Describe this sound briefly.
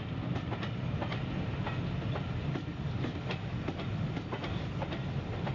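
Passenger coaches of a slow-moving train rolling over pointwork, wheels clicking rapidly over rail joints.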